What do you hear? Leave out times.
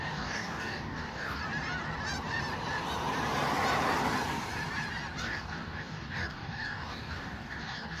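A large flock of snow geese calling overhead, a dense continuous chorus of honking calls.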